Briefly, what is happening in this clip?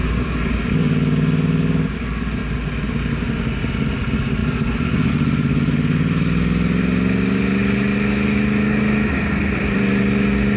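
Yamaha R1's inline-four engine running under way at a steady pitch.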